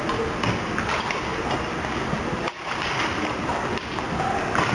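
Busy badminton hall ambience: a steady hubbub of background noise with a few sharp taps of shuttlecocks struck on the courts.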